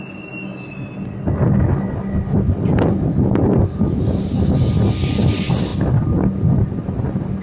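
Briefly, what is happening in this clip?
Comeng electric suburban train departing, with a steady motor hum.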